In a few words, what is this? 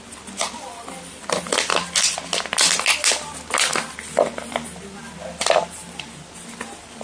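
plastic bag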